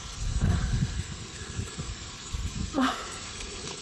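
Uneven low rumbling on the microphone, such as wind or handling of a hand-held camera, with a short faint vocal sound about three seconds in.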